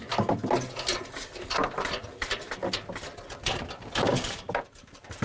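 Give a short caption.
Scattered light clicks, taps and rustles of a gloved hand working a refrigerator defrost heater free of the evaporator coils.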